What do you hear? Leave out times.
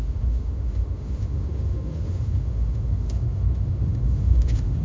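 Car driving along a highway: a steady low rumble of road and engine noise that slowly grows louder.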